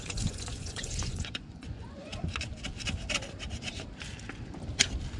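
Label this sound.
hand tools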